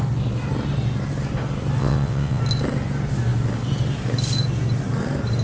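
A female ragdoll cat in heat purring steadily while being stroked, the purr pausing briefly with each breath. The small bell on her collar tinkles faintly a couple of times.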